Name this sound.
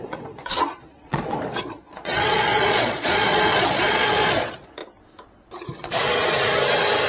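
drain cleaner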